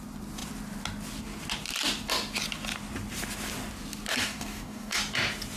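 Plastic back cover of a V Smart Joy 1 phone being pried off with a thin metal iSesamo opening tool: a series of irregular sharp clicks and snaps as the tool scrapes along the seam and the cover's clips let go.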